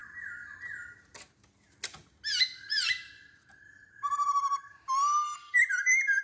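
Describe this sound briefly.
Masked laughingthrush (poksay Hongkong) singing: a varied run of loud whistled phrases and strings of quick repeated notes, broken by several sharp calls that sweep steeply downward, with short pauses between bouts.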